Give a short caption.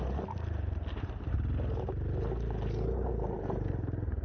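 Hero Xpulse 200's single-cylinder engine held at high revs as the rear tyre spins and slides on loose gravel, with stones clattering and scraping under it: the bike has lost traction and skidded on the loose stones.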